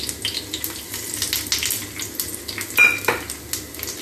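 Whole spices (fennel, cumin, mustard seeds, fenugreek, curry leaves) crackling and sizzling in hot oil in a small kadhai, the tempering for a tadka. A single sharp ringing clink about three seconds in.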